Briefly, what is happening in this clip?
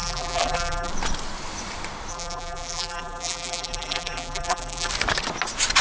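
Scattered light clicks and rustles from a paper sheet of vinyl stickers being handled, with light footsteps on pavement, over a low steady rumble.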